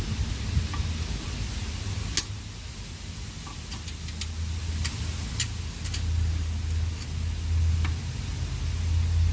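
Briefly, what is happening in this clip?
A car engine idling, a low steady hum, with scattered light metallic clicks as pliers twist tie wire around a muffler patch.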